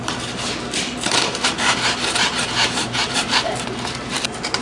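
Steak knife sawing through thick layered corrugated cardboard: a quick run of rasping strokes, about three or four a second, starting a moment in.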